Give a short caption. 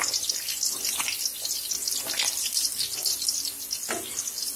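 Thick, steaming curry gravy being stirred with a wooden spoon in a pot: a run of irregular wet squelches and small pops from the sauce.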